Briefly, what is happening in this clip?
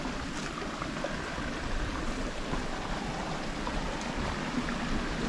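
Shallow stream running over rock ledges: a steady wash of trickling water, with a few faint clicks now and then.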